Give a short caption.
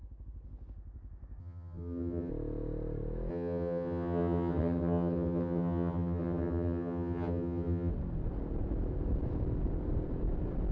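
Suzuki GS500E motorcycle's parallel-twin engine under way, its pitch climbing with revs and dropping at each gear change.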